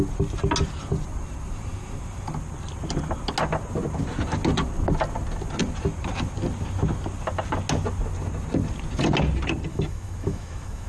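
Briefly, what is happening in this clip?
Irregular clicks, knocks and rattles of a VW Golf Mk4's plastic door carrier panel, the window regulator module, being handled and fitted against the door's metal frame.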